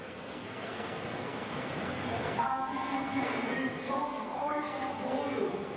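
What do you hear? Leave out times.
Electric motors of 1/10 scale radio-control touring cars whining, the pitch rising and falling over and over as the cars accelerate and brake through the corners.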